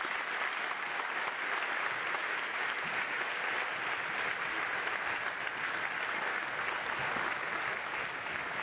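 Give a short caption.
A large audience applauding: dense, steady clapping that starts suddenly and keeps up without a break.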